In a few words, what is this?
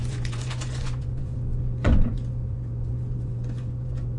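card pack wrapper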